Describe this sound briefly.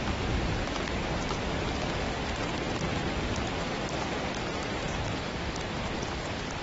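A steady, rain-like hiss with faint, irregular ticks scattered through it.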